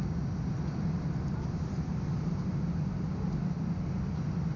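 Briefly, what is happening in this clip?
Steady low rumble of a Boeing 737-8 MAX cabin on final approach: airflow and CFM LEAP-1B engines heard from a window seat over the wing.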